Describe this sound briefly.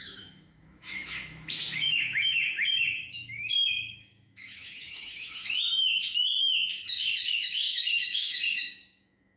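A pair of caged wambi mini songbirds singing persistently.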